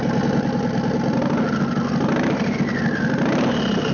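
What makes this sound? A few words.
motorcycle engine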